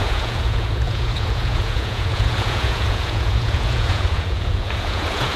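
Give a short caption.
Small sea waves washing steadily onto a rocky, stone-covered shore, with wind rumbling on the microphone.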